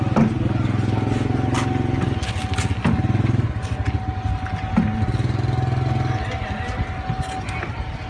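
Electric motor of a Heli CDD16-D930 stand-on stacker forklift humming low in several spells of one to two seconds, several of them starting with a sharp click.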